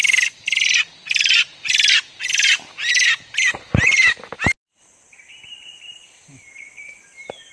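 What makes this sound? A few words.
bird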